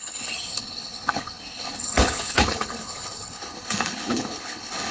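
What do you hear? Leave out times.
Steady high-pitched insect chirring.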